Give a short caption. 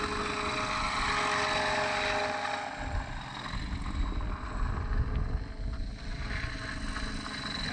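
60-class radio-controlled helicopter in flight, a steady whine of engine and rotors that sweeps up and down in pitch as it flies past and turns.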